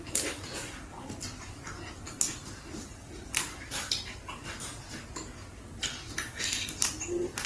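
Fresh lemon basil (kemangi) sprigs handled by hand, giving irregular crisp snaps and rustles as the leaves and stems are picked apart.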